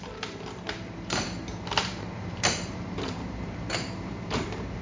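Ice cubes placed one by one into a tall drinking glass, a series of sharp clinks of ice against glass and ice, about one every half second, as the glass is filled to the top.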